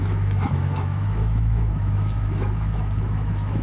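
Cane Corso dogs' paws scrambling and thudding on packed dirt as they run, in scattered short knocks, over a steady low hum.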